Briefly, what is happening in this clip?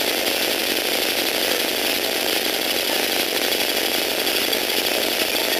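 Lego Technic model car's electric motor and plastic gear train running steadily, with a fast, fine, even rattle of gear teeth as the four-wheel synchronized-drive car drives along.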